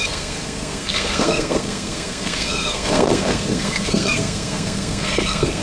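A series of about five short, high-pitched animal calls, each with a wavering pitch, spaced a second or so apart, over the soft rustle of a cotton sheet being handled and folded.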